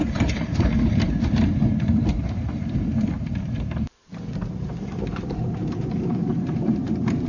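A 7¼-inch gauge miniature railway brake van and small locomotive running along the track: a steady low rumble from the wheels, with frequent clicks and rattles. The sound breaks off for an instant about four seconds in.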